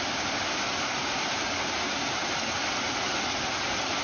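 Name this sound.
water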